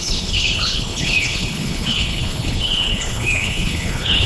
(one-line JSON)
{"title": "Frances Slocum Cemetery, County Rd 900 S, Wabash, IN, USA - Frances Slocum Cemetery, late afternoon", "date": "2020-07-23 18:15:00", "description": "Sounds heard in the woods behind Francis Slocum Cemetery. Recorded using a Zoom H1n recorder. Part of an Indiana Arts in the Parks Soundscape workshop sponsored by the Indiana Arts Commission and the Indiana Department of Natural Resources.", "latitude": "40.70", "longitude": "-85.91", "altitude": "252", "timezone": "America/Indiana/Indianapolis"}